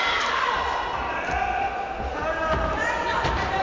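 Shouting voices in a boxing hall, with dull low thuds from the ring in the middle.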